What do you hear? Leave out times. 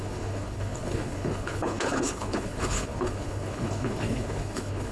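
Wires and small plastic electrical parts being handled and connected by hand.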